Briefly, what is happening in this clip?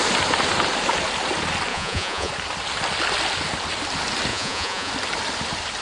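Sea water washing and lapping, with wind buffeting the microphone in low thumps.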